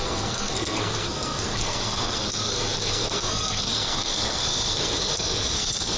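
Steady high droning of insects in summer woodland, with footsteps along a dirt trail.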